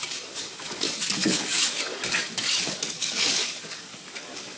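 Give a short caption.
Cats' claws clicking and scrabbling on a hardwood floor as two cats wrestle, heard as irregular light ticks and scratches.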